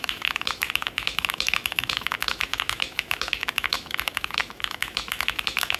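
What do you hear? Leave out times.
Typing on a GMMK Pro mechanical keyboard with JWK Black linear switches, modded with PE foam, EVA plate foam and masking tape in the bottom case. A few short bursts of keystrokes and a brief pause.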